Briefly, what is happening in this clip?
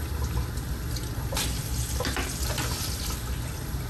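Tap water running steadily into a stainless steel sink as plastic dental impression trays are rinsed under the stream, with a few light knocks as the trays are handled.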